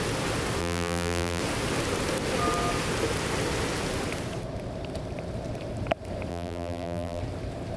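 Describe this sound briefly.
Heavy rain falling, a steady hiss.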